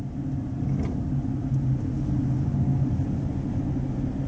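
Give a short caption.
Road and engine noise inside a moving car's cabin.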